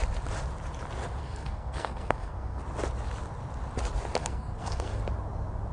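Footsteps crunching through leaf litter on the forest floor, roughly one step a second, stopping a little after five seconds in.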